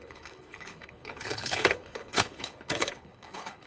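Clear plastic cassette tape cases clicking and clacking against each other as hands sort through a stack of tapes, in an irregular run of sharp clicks with a scraping shuffle about one and a half seconds in.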